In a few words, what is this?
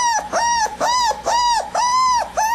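dog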